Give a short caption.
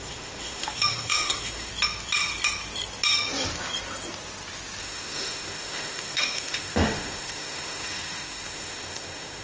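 Onion-tomato masala frying in a non-stick pan with a steady low sizzle.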